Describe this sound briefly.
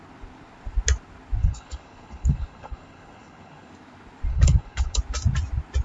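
Computer keyboard being typed on in short bursts with pauses between them, each keystroke a click over a low thud.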